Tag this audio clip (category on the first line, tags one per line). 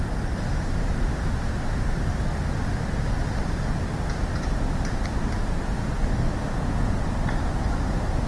Soundscapes > Nature
soundscape
field-recording
nature
data-to-sound
Dendrophone
phenological-recording
sound-installation
weather-data
alice-holt-forest
natural-soundscape
artistic-intervention
modified-soundscape
raspberry-pi